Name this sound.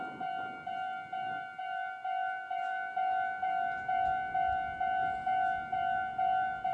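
level crossing bell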